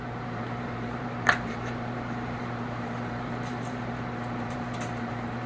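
A steady mechanical hum throughout, with a single sharp click about one and a half seconds in, then faint light rattling as seasoning rub is shaken from a plastic shaker bottle onto the steaks.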